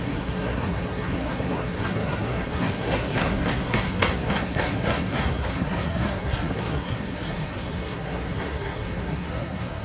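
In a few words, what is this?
freight train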